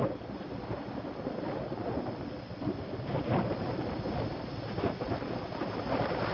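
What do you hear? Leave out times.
Wind buffeting the microphone of a camera on a moving bicycle.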